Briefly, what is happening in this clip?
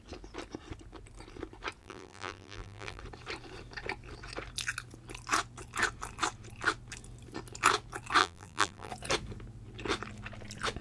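Close-miked chewing and biting of sushi, shrimp nigiri among it.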